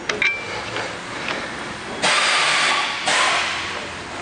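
Steel collar being threaded by hand into a mixing auger's top bearing: a couple of sharp metal clicks and a brief ring near the start. Then two loud bursts of hissing noise in the middle.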